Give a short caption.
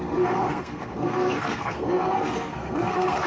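Hotpoint top-load washer agitating a load of bathrobes: the agitator drive sends out a whine that rises and falls with each stroke in a steady rhythm, over water sloshing in the tub.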